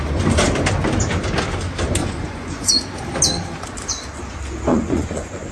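Rabbits hopping and feeding on a wire-mesh hutch floor, with scattered light clicks and rustles of leaves. A bird chirps three times in quick succession about halfway through.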